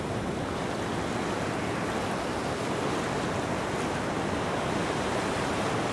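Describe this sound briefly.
Small waves washing up onto a sandy beach over a steady rush of surf.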